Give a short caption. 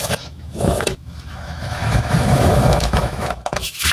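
Shoelaces pulled and slid out through the metal eyelets of a leather sneaker, with scraping, rustling and small taps as gloved hands handle the shoe.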